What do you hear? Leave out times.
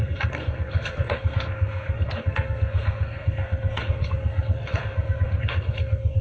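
Metal slotted skimmer clinking against the steel frying pot about a dozen times as fried banana spring-roll sticks are scooped out of the oil.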